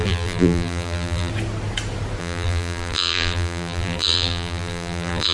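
A knife and fork clinking against a ceramic plate while cutting banana into small pieces: a soft knock under half a second in, then three sharp, ringing clinks about a second apart near the end.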